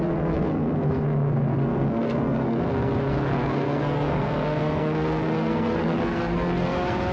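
1992 Toyota Celica GT race car's four-cylinder engine under racing load, heard from inside the caged cabin and very loud. The engine note dips about half a second in, then climbs steadily over the next several seconds as the car accelerates, easing off again near the end.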